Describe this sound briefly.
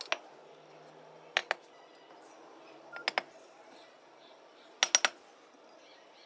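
Brick hammer and trowel tapping and knocking on clay bricks as they are laid and bedded in mortar.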